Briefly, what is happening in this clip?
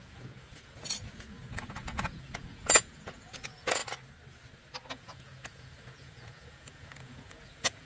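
Steel wrenches clinking and tapping against a walk-behind tractor's engine: a scatter of separate sharp metallic clicks.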